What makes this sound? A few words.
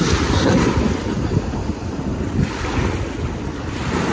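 sea waves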